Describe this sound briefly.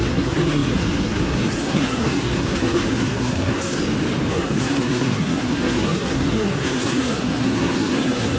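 Intermodal freight train of semi-trailers on flatcars rolling past: a steady, unbroken rumble of steel wheels on the rails.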